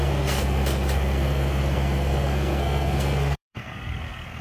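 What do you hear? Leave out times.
Diesel engine running at a steady speed.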